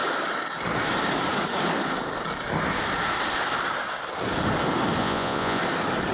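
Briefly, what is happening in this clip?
Skis carving turns on a groomed piste.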